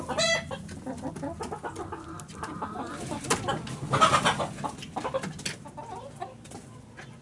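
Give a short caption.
A mixed backyard flock of chickens, silkies among them, clucking and calling as they leave the coop. Many short knocks and rustles run through it, with a few louder ones.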